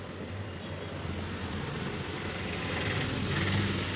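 Street traffic: a motor vehicle engine running over a steady low hum, growing louder about three seconds in.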